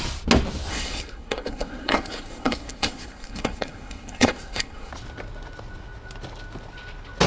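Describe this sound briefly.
Plastic dash-top trim panel of a 2007 Dodge Ram being pressed down by hand, its retaining clips snapping into place.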